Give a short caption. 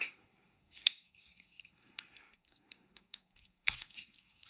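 Small plastic parts of a Hi-Capa airsoft nozzle assembly being handled and pulled apart by hand: scattered light clicks and rustles.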